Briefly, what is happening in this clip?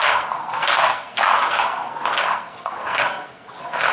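Plastic balls rolling and rattling around the curved plastic track of a Catit Senses Speed Circuit, set going by a cat's paw.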